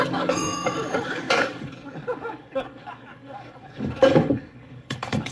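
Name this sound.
audience laughter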